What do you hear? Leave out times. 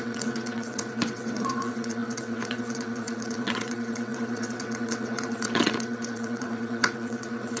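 Scattered light clicks and taps from screws, wires and plastic parts being handled on a disassembled electric fan motor.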